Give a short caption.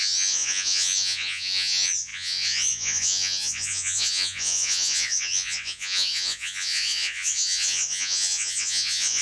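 Busy chorus of many small songbirds: rapid high chirps and trills overlapping without a break. It is a bird-trapping lure call (suara pikat) meant to draw wild birds in.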